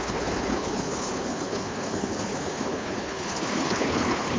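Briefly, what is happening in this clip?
Heavy construction machinery running steadily on an earthwork site, with the swell of passing motorway traffic a few times.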